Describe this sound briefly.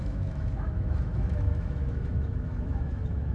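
Rubber-tyred Mitsubishi Crystal Mover light-rail train running along its guideway, heard from inside the car: a steady deep rumble with faint whining tones that drift slightly in pitch.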